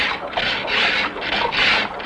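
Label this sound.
hand saw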